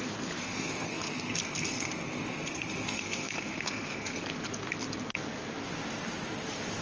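Small clicks and taps of plastic specimen vials and a plastic-backed bench pad being handled, over steady room noise, with one sharp click about five seconds in.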